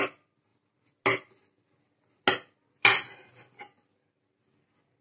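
Upturned aluminium cake tin knocked against a glass serving plate to loosen the baked cake: about five sharp knocks, two close together at the start and then roughly one a second, stopping a little before the four-second mark.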